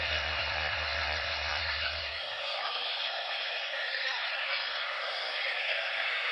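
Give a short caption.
HO-scale model freight train, led by a Broadway Limited Imports Union Pacific Centipede diesel, running along the track with a steady rolling noise.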